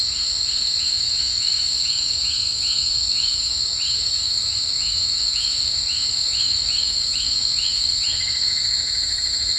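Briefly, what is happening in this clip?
Nocturnal insect chorus.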